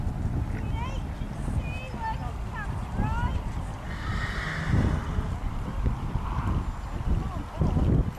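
Pony trotting on a sand arena surface, its hoofbeats dull and muffled, under a steady low rumble on the microphone. Short high chirps come through in the first half, and there is a heavier thud near the end.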